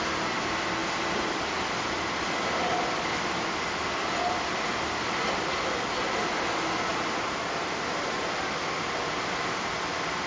zurich main station, building site - zurich main station, reparation works
platform and railtrack being renovated. machines, workers etc. recorded june 16, 2008. - project: "hasenbrot - a private sound diary"
Zurich, Switzerland